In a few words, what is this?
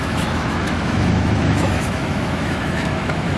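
car engine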